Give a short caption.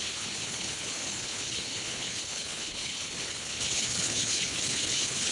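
Steady rush of air over a wing-mounted camera on a Grob G109 motorglider in flight, with a faint low engine hum underneath.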